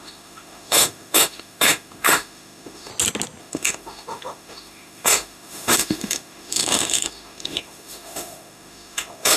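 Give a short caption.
Close-miked eating sounds: an irregular string of short, sharp, wet smacks and clicks from chewing food eaten by hand from a banana leaf.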